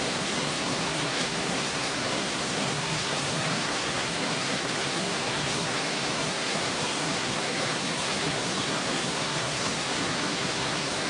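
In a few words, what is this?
noise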